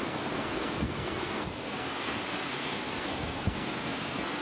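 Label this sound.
wind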